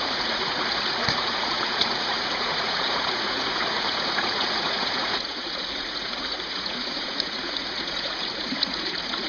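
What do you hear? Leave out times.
Water of a small creek running and splashing over rocks in little cascades, a steady rush.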